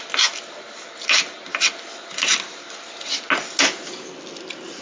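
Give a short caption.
A spatula scraping and knocking against a pan and a ceramic bowl as fried rice is scooped into the bowl.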